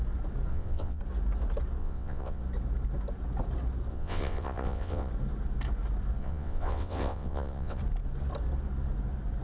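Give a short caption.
Off-road vehicle driving slowly over a rough forest track, heard from inside the cabin: a steady low engine-and-road rumble, broken by scattered knocks and rattles and by a few scraping passes, likely brush or branches rubbing along the body.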